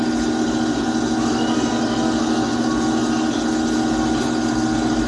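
Electric pottery wheel motor running at a moderate speed, giving a steady, even hum that holds one pitch.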